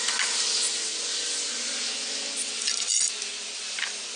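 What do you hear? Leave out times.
Scattered knocks, clacks and scrapes of heavy teak boards being handled and set in place on a wooden bench, with a faint steady hum underneath.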